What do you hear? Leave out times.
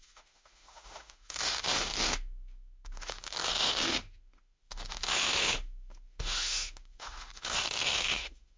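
Velcro hook-and-loop strips being peeled apart in a series of tearing rips with pauses between.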